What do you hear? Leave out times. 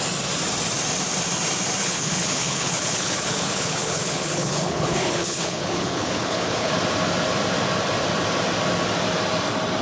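Hypertherm Powermax plasma cutting system running.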